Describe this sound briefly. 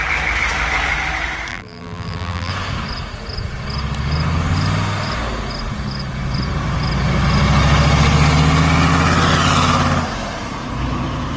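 International Scout II's GM 6.5 L turbo diesel engine driving by, first heard briefly from inside the cab. Its note climbs under acceleration, drops away, swells again.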